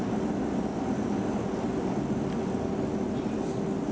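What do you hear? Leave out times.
Konstal 105N tram running along the track, heard from inside the car: a steady rumble of wheels and running gear with a motor-and-gear whine.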